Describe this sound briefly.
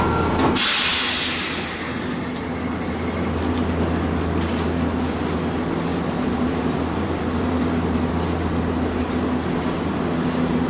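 Hiroshima Electric Railway 800-series streetcar heard from on board.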